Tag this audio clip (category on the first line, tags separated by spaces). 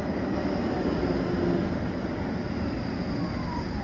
Soundscapes > Urban
streetcar tram transport